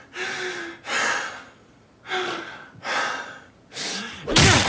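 A person gasping and breathing hard in short, separate breaths, about six of them, with the loudest gasp near the end.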